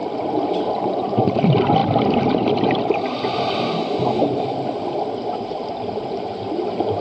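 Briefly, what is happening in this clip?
Scuba divers breathing through their regulators underwater.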